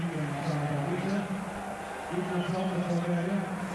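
Stadium crowd noise on a broadcast sound track, carrying a steady low hum that drops out briefly about halfway through.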